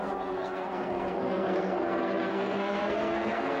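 Group A racing touring car engine running hard at speed, its note rising slowly as it pulls.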